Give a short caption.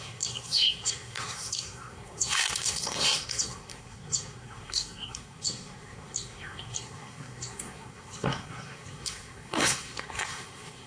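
Irregular rustles, brushes and brief knocks of hands working among leafy plants beside a plastic bucket.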